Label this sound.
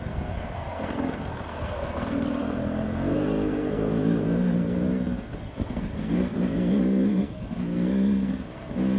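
motorcycle engine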